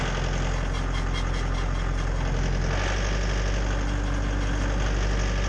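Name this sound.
wood chipper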